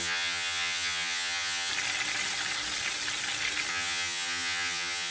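Chopped tomatoes and golden-fried onions sizzling in hot vegetable oil in a cooking pot: a steady hiss with faint crackles.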